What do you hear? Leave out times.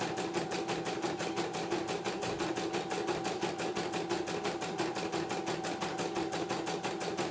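A CNY portable computerised embroidery machine stitching a design on a test run: a rapid, even rhythm of needle strokes over a steady motor hum, with the hoop carriage stepping the fabric along.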